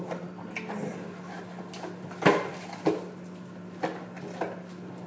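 Kitchen utensils and dishes being handled on a counter: a handful of separate clicks and clatters, the loudest about two and a half seconds in, over a steady low hum.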